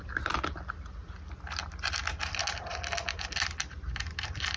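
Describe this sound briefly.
A cat eating from a bowl: faint, quick clusters of chewing and crunching clicks, with short pauses between mouthfuls.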